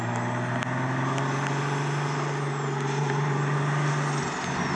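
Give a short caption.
BMW E30 race car engine at full throttle, revving up through the gears with a drop in pitch at each upshift.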